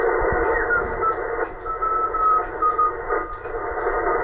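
HF amateur radio transceiver's receiver audio being tuned across the 20-metre band: a steady band hiss with short whistling tones of signals that appear, hold briefly and slide in pitch as the tuning dial turns.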